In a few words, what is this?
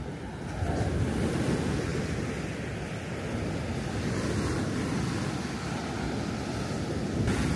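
ocean waves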